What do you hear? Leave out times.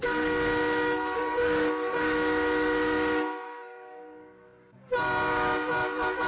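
Air-powered train horns, a four-trumpet Loudmouth kit, sounding two very loud blasts.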